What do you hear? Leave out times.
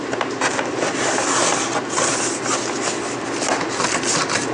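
Hands handling plastic toy packaging: scattered clicks, taps and crinkles from a plastic blister card and a clear plastic bag.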